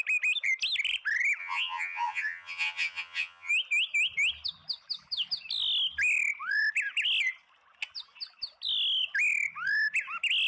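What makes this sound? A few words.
songbird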